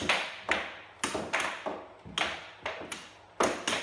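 Air hockey puck being struck back and forth with mallets in a fast rally: a run of sharp, irregular clacks, several a second.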